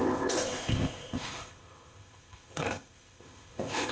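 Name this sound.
drill press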